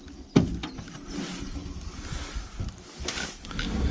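A fishing gill net being hauled by hand into a small metal boat: a sharp knock about half a second in, then quieter rustling and handling noise of the net lines.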